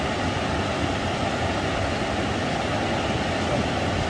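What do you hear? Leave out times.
Steady road and engine noise of a moving vehicle, an even rumble without breaks.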